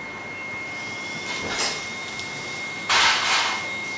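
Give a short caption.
Oyster knife prying at oyster shells held in a cloth on a plastic cutting board: scattered sharp clicks and knocks, about half a dozen, over a steady high-pitched whine and hiss.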